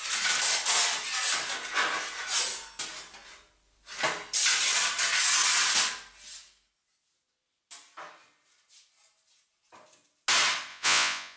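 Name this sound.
mallet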